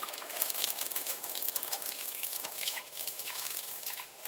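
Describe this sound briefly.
Thin, irregular trickle of water from a low-pressure tap spattering into a bowl.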